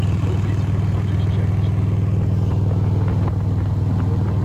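Harley-Davidson touring motorcycle's V-twin engine running steadily at cruising speed, heard faintly as a low, even drone.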